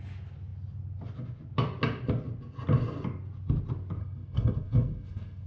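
Metal parts of a John Deere 7000 planter's row-marker latch clicking and knocking against each other and the wooden workbench as they are fitted together by hand. The knocks are sharp and scattered, several within a few seconds, over a steady low hum.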